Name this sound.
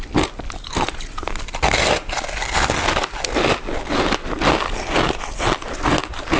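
ice chewing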